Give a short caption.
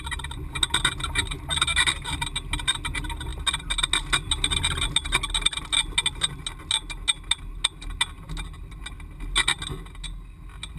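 Ford Bronco engine running as the truck crawls up a rocky off-road trail, under a constant irregular clatter of knocks and rattles as it lurches over rocks and logs.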